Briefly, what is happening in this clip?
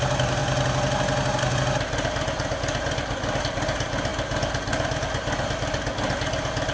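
A 2014 Harley-Davidson CVO Road King's Twin Cam 110 V-twin engine idling through an exhaust with the catalyst removed and home-made baffles fitted.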